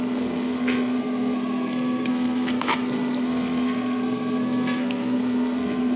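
A steady low hum with a few faint clicks and ticks of small plastic beads being handled and threaded onto a thin steel wire, the most distinct click about two and a half seconds in.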